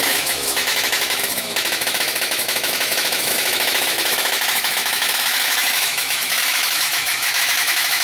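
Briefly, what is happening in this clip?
Yamaha RX-King's two-stroke single-cylinder engine running on a freshly rebuilt top end, revved so its pitch rises and falls.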